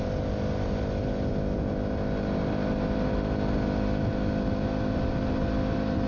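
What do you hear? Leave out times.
KTM Duke 200's single-cylinder four-stroke engine running at road speed under the rush of wind noise.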